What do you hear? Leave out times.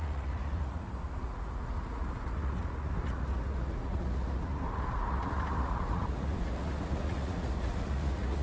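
A car being driven.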